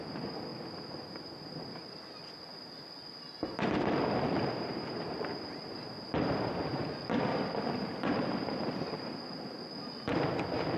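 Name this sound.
fireworks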